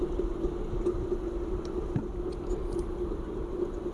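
Steady low machine hum with one sharp click a little after one and a half seconds in.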